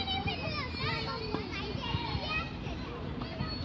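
Children's high-pitched voices shouting and calling at play throughout, with one sharp knock about a second in.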